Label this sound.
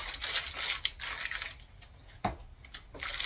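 wrapper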